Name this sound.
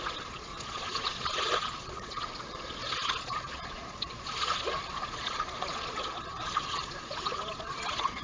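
water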